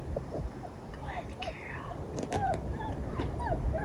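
Mini Aussiedoodle puppy making faint, short squeaky whimpers, a few a second, as it wriggles on its back.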